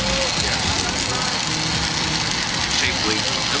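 Glassblowing bench torch burning with a steady hiss while a pipe is worked in the flame.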